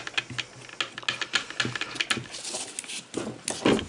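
Quick, irregular clicking from the metal chuck of a Hitachi electric drill as it is turned by hand, several clicks a second. A heavier thump near the end as the drill is handled on the bench.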